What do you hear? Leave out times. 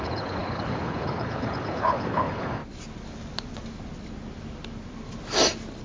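Night city ambience: a steady hiss of distant traffic with faint, quick, high insect chirps.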